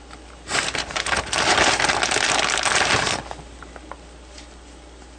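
Plastic bag of shredded mozzarella crinkling as a hand rummages in it for more cheese, a crackly rustle lasting about three seconds from half a second in.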